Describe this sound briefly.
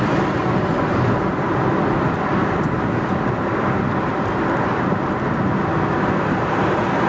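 A car driving along a city road: steady tyre and engine noise.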